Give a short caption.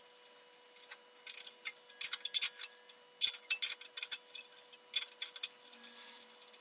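A 10 mm wrench working loose the small steel bolts that hold the fuel tank on a small engine: runs of quick, light metallic clicks and clinks with short pauses between.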